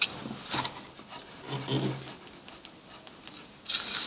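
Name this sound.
computer mouse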